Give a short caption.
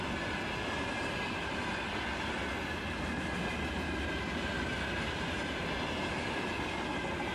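Freight train of covered hopper wagons rolling past close by: a steady rumble and wheel clatter on the rails, with a faint wavering squeal above it.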